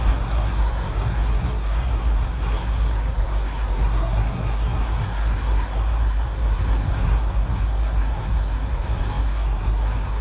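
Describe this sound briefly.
A car driving on wet asphalt: steady tyre and road noise, with a heavy low rumble under an even hiss.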